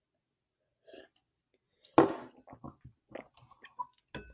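A person eating and drinking: a sudden loud mouth sound about two seconds in, then a run of short clicks and chewing noises, and a sharp clink of utensil on dish near the end.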